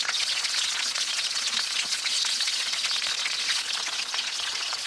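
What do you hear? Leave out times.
Cauliflower florets frying in hot oil in a clay pan.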